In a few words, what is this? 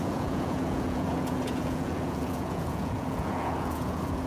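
truck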